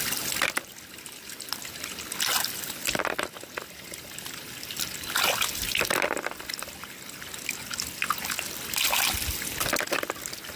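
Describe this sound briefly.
Shallow water sloshing and trickling, with scattered small splashes.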